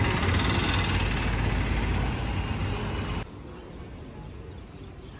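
A motor vehicle engine idling close by, a dense low rumble that cuts off suddenly a little past halfway through, leaving quieter open-air street ambience.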